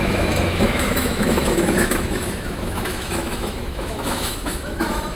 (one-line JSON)
{"title": "Gongkou St., Banqiao Dist. - Walking in a small alley", "date": "2012-06-17 07:33:00", "description": "Walking in a small alley\nBinaural recordings\nZoom H4n + Soundman OKM II", "latitude": "25.01", "longitude": "121.46", "altitude": "18", "timezone": "Asia/Taipei"}